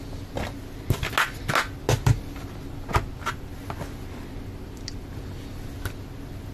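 Plastic DVD cases being handled: a quick run of sharp clicks and snaps about a second in, the loudest two close together, typical of a case snapping shut, then a few lighter clicks.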